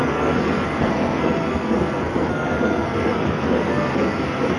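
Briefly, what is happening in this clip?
Steady mechanical rumble and rattle of machinery running, with faint steady whining tones above it.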